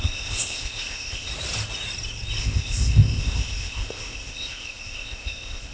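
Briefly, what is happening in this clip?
Crickets trilling steadily in a high, even chorus.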